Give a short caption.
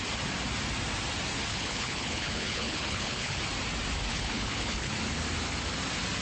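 Heavy rain falling steadily in an even hiss, with car tyres swishing past on the wet road.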